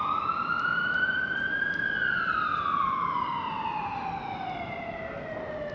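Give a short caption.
An emergency vehicle's siren wailing.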